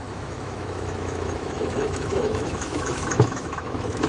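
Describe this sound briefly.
Engine of an open safari game-drive vehicle running steadily as it drives along a bumpy dirt track. Occasional short knocks and rattles come through over it.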